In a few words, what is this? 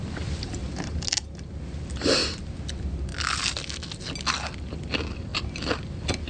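eating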